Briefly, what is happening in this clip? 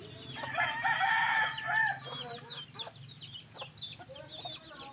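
A brood of baby chicks cheeping non-stop: a dense stream of short, high peeps, each sliding down in pitch.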